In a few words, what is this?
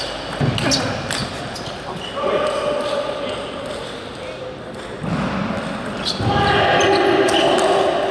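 table tennis ball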